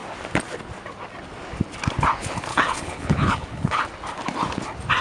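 A Podenco Canario mouthing and biting a hard plastic ball as she noses it across the grass: scattered knocks at first, then from about halfway a string of short scraping rasps about every half second.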